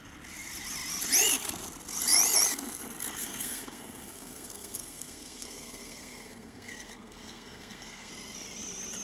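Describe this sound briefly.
Electric RC buggy's motor whining, rising and falling in pitch as the throttle is worked, in three loud runs.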